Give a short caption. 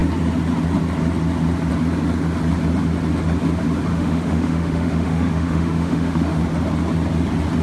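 Plastic film pre-washer machine running, a steady low machine hum with a noisy wash over it.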